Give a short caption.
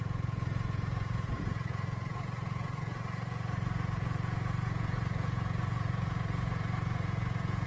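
Motorbike engine running steadily while riding.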